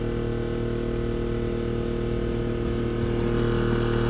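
Steady hum with a buzz in it from a boat's hot water heater in the engine room, the noise that had seemed like an engine turning over and vibrating the boat. It is the sign of a failing heater that has to be replaced.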